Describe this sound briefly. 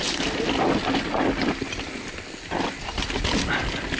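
Enduro mountain bike clattering down a dry, rocky dirt trail at speed: tyres crunching over loose dirt and stones, with a steady stream of irregular knocks and rattles from the bike over the bumps.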